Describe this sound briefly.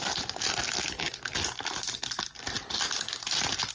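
Thin cellophane wrapper around a trading card crinkling and crackling in irregular bursts as fingers pick and pull at it, trying to work the card out.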